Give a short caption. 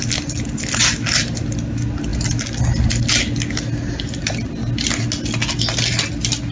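Foil wrapper of a Kinder Surprise chocolate egg crinkling and tearing as it is peeled off by small hands, with scattered crackles and a few sharp clicks as the chocolate shell breaks and the plastic toy capsule is handled.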